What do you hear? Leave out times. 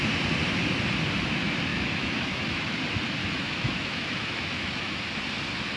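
Low ocean waves breaking and washing up a sandy beach.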